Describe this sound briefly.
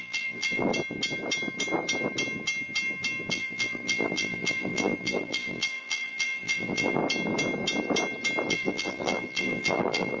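Railroad crossing signal's WRRS mechanical bell ringing steadily in rapid, even strokes, warning of an approaching train. An uneven rushing noise swells and fades underneath it.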